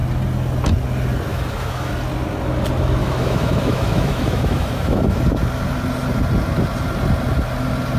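BMW M5's 5.0-litre V10 idling steadily, with the sharp thump of the car's door being shut about half a second in.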